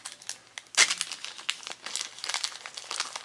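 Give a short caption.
Small printed accessory wrapper crinkled and torn open by hand.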